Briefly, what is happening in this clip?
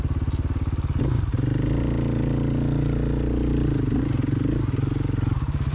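Dirt bike engine running at low revs on technical trail, the engine note stepping up and down several times as the throttle opens and closes.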